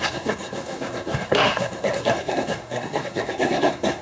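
Colored pencil scribbling quickly back and forth on paper, shading with the pencil tilted on its side, a run of short scratchy strokes. One louder knock about one and a half seconds in.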